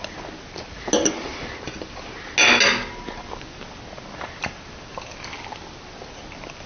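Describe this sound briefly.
Eating at the table: a fork clinking and scraping on a ceramic plate while fried chicken is picked up.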